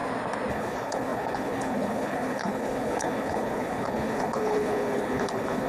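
Irregular sharp clicks and clucks from a stiff, rusted tripod head as the camera pans, over steady background hiss; the loudest clicks come a little before the middle and about five seconds in.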